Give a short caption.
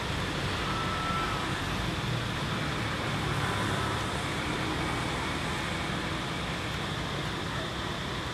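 Steady outdoor background noise, low and even, with faint short high chirps now and then.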